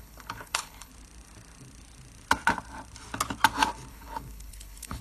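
Small clicks and taps of tiny metal camera parts being handled and fitted into a Plaubel Makina 67 camera body, one about half a second in and a quick cluster in the middle, over a low steady hum.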